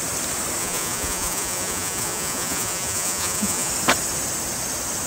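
Steady high-pitched drone of insects in summer foliage, with one brief click about four seconds in.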